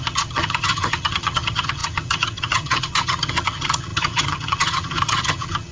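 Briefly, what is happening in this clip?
Fast touch-typing on a Cooler Master MasterKeys Pro L mechanical keyboard with Cherry MX Red linear switches and thin stock ABS keycaps: a dense, continuous clatter of keystrokes at about 65 words per minute, broken by a few brief pauses. A steady low hum lies underneath.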